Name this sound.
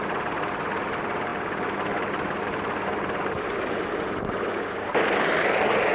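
helicopter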